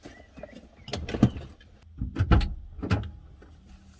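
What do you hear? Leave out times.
A person getting into a car: the driver's door opening, knocks and rustling as he climbs into the seat, and a heavy thud late on as the door is shut.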